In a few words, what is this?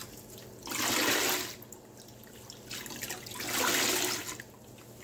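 sponge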